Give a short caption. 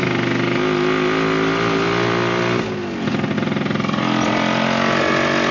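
Small motorcycle engine pulling away and accelerating through the gears.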